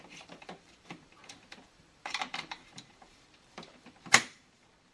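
Plastic clicking and rattling as a clear filter attachment is handled and fitted onto an upright vacuum cleaner's hose wand, with a denser run of clicks about halfway through and one sharp, loud click about four seconds in.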